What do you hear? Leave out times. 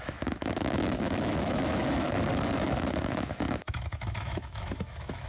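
Mass barrage of 60-gram Excalibur canister artillery shells firing and bursting: a few sharp separate bangs.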